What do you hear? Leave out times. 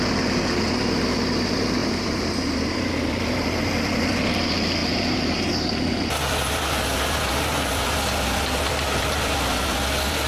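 Mini excavator's engine running as the operator works the boom and bucket.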